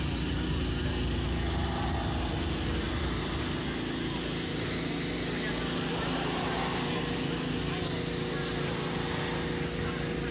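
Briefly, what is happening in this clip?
Indistinct voices of people milling about, over a steady mechanical hum.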